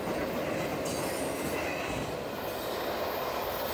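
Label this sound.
freight train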